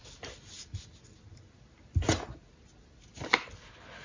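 Paper sticker sheet and planner pages handled and slid across a desk: a few faint, brief rustles, the clearest about halfway through.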